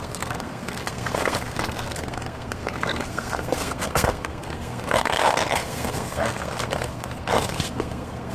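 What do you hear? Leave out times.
Milk being poured from a carton into a plastic jug of powdered gelato base.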